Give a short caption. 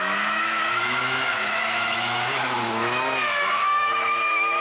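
A drift car on track, its engine held at high revs with the pitch wavering as the throttle is worked, and its tyres squealing in a long, unbroken slide.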